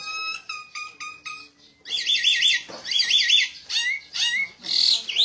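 Myna calling shrilly: a run of short sharp notes, a brief pause about one and a half seconds in, then several bursts of fast chattering and a rising whistle near the end.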